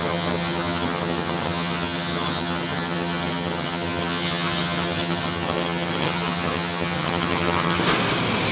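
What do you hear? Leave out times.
Steady road-traffic noise.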